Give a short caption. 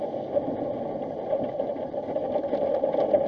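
Automatic car wash heard from inside the car: soft-cloth wash strips swishing and slapping over the body and windshield.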